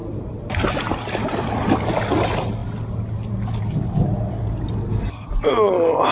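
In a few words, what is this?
water splashing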